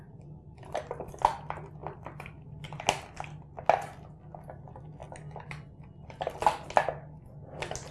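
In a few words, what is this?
plastic toy parts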